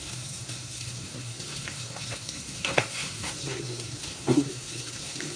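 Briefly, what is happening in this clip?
Cassava leaves frying in a wok with a steady, soft sizzle.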